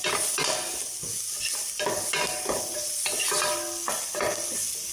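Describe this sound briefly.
Sliced onions frying in oil in a nonstick pot, a steady sizzle, while a wooden spoon stirs them, scraping and knocking against the pot again and again.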